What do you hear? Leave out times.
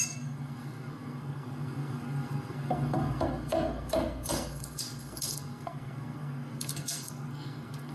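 A machined aluminium part being scraped and pried loose from taped workholding on a steel milling vise: scattered metallic clinks, scrapes and knocks, with two busier bursts of handling, over a steady low machine hum.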